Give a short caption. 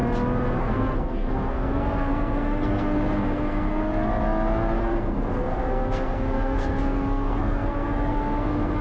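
A 1994 BMW 325is's S52 straight-six engine at racing load, heard from inside the cabin. Its note climbs steadily through each gear and drops at each gear change, over and over.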